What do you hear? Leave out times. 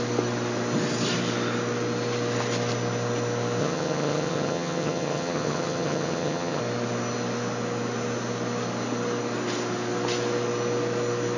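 Steady electrical mains hum with a few faint higher tones above it, from electrical equipment around the panelboards. A handful of faint clicks come through over the top.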